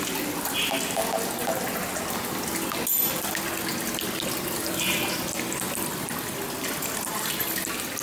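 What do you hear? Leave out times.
Water trickling and splashing in a tiered stone fountain, steady throughout, with many scattered sharp drips and clicks.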